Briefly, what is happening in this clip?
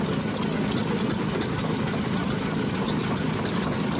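Old Nagase diesel stationary farm engine running steadily.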